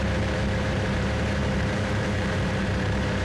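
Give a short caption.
Yamaha VK Professional II snowmobile's four-stroke engine running at a steady speed under way, heard from on board the machine, with a steady whine over the engine's low drone.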